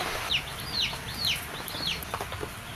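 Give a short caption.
Chickens clucking, with small birds chirping in short repeated high notes.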